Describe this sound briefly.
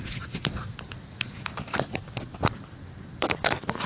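Irregular sharp clicks and light knocks.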